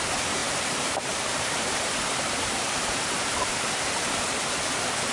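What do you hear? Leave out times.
Steady rushing water noise, with a few faint clicks over it.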